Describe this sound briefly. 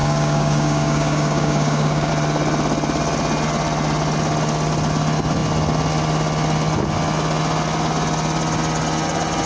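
Homemade coaxial-rotor helicopter running steadily, its engine and two contra-rotating rotors making a loud, even drone with a strong low hum.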